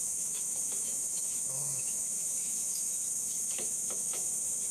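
Steady high-pitched drone of insects, with two faint metallic clicks about four seconds in as pliers work a drum-brake shoe retaining spring loose.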